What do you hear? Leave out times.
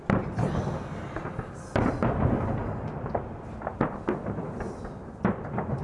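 Aerial firework shells bursting: a dozen or more sharp bangs at uneven intervals, each trailing off in a rumbling echo.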